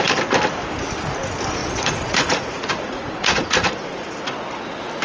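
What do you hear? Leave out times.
Portable typewriter being typed on fast, its keys clacking in quick runs broken by short pauses.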